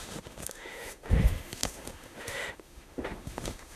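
Soft handling noises as hookup wires are picked up and sorted: scattered light clicks and rustles, with a dull thump about one and a half seconds in.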